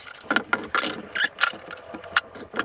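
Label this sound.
impact driver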